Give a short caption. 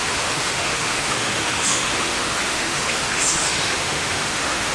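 Forest ambience.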